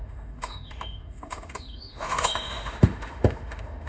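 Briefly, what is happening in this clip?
Honda EX1000 portable generator's engine running rough under an 800 W heater load.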